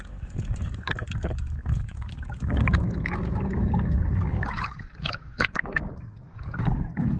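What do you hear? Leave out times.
Underwater sound through a diving camera's housing.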